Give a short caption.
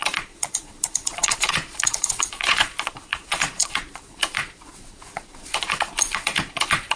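Keystrokes on a SteelSeries Apex Pro TKL mechanical keyboard with its linear OmniPoint magnetic switches.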